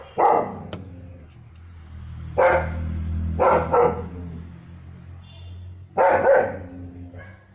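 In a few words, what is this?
dog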